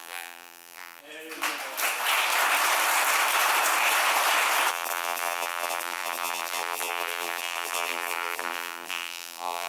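Church congregation applauding: the clapping starts about a second in, holds steady, then fades out near the end.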